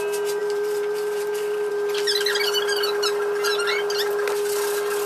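Sped-up workshop audio from a timelapse: a steady high-pitched hum, with rapid squeaky, chipmunk-like chatter coming in about one and a half seconds in.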